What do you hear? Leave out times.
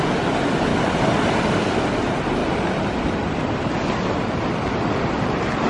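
Ocean surf washing on the beach with blustery wind, a steady rushing that eases slightly over the stretch.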